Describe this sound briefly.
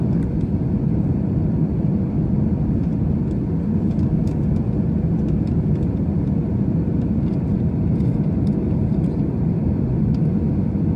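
Steady low rumble of an Airbus A319 airliner's engines and rushing air, heard from inside the passenger cabin during final approach.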